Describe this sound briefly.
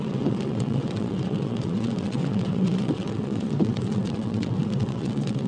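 Inside a moving car: steady engine hum and tyres swishing on a wet road, with the windscreen wipers going.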